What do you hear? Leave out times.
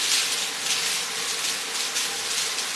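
Fried rice sizzling in a nonstick frying pan as it is stirred with a silicone spatula: a steady frying hiss with fine crackles throughout.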